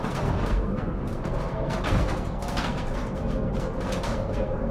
Standseilbahn, Degerloch, Stuttgart - cable car driving down-hill